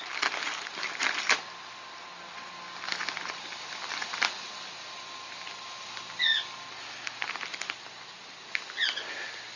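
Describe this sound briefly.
Wrapping paper crinkling and tearing in irregular rips as an Alaskan Malamute tears open a gift with its teeth and paws.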